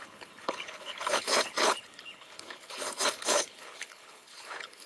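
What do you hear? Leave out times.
Large knife scoring skinned rabbit carcasses on a steel tray: quick runs of short cutting and scraping strokes, the blade rasping through the meat onto the metal beneath, with brief pauses between runs.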